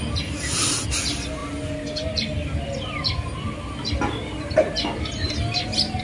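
Small birds chirping: many short, high calls, over a faint background hiss, with a brief rustle about a second in.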